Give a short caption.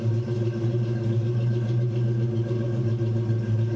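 1995 Ford Mustang GT's 5.0-litre (302) V8 idling steadily through a Flowmaster exhaust.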